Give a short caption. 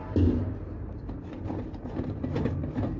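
A metal palette knife spreading whipped cream over a sponge cake layer.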